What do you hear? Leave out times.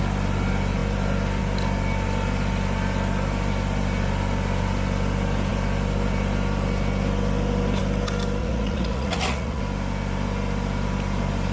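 Kubota BX25D sub-compact tractor's three-cylinder diesel engine running steadily under load while pushing a plow blade through snow.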